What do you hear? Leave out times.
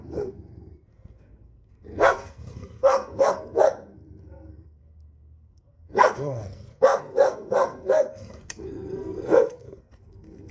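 A dog barking aggressively in repeated volleys of several quick barks, with short pauses between them.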